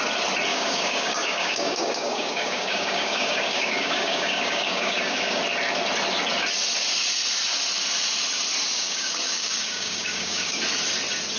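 Oil sizzling in a wok over a gas burner as a metal spatula stirs greens and garlic, with sharp scraping clicks. About six seconds in, it turns to a steadier, higher hiss as the wok flares up.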